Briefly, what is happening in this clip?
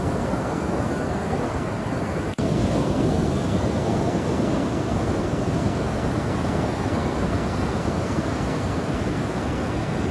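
Ocean surf breaking and washing up the beach in a steady rush.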